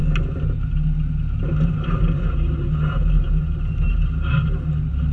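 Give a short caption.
Off-road vehicle's engine running steadily at a low rock-crawling speed, with scattered knocks and crunches as the tyres climb over rock ledges.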